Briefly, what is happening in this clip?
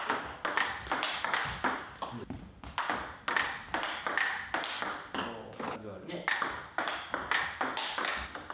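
Table tennis rally: a plastic ball pocking quickly back and forth off the bats and the table, one bat faced with Hallmark Illusion SP short-pips rubber. The clicks run steadily.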